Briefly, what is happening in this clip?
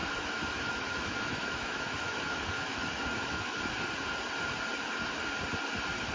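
Cooling fans of a Dell Compellent SCV2020 storage array running with a steady rushing whir and whine.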